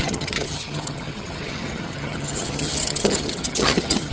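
Wind buffeting the microphone in a steady low rumble, with rustling of green onion leaves and crackles of soil as a clump of spring onions is pulled from a planter. The short rustles and crackles come more often near the end.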